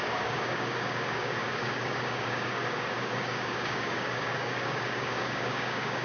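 Steady low hum with an even rushing noise over it, like a machine or fan running, unchanging throughout.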